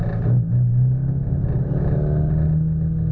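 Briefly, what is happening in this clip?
Subaru Impreza WRX STI's turbocharged flat-four engine running through an A.R.T. titanium exhaust while driving.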